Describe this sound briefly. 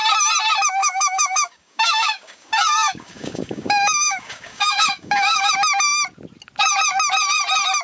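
Specklebelly (greater white-fronted) goose call blown hard and close, a high yelping yodel of rapid wavering notes.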